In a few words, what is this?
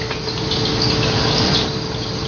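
chirp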